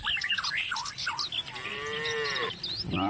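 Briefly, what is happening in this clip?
Cattle mooing.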